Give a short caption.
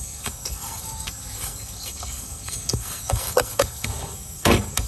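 Hands kneading a stiff dough in a stainless steel bowl.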